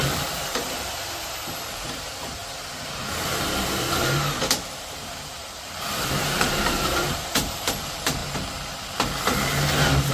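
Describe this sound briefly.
A small motor revving up and down in short runs, over and over, its whine rising and falling each time.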